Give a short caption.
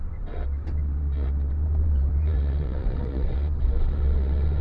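Car engine and road noise heard from inside the cabin while driving, a steady low drone that shifts in pitch as the car speeds up and slows.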